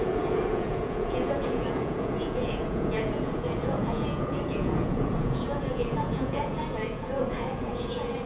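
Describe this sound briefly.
Inside a Shinbundang Line subway car running between stations: a continuous rumble with a strong steady hum and small scattered rattles.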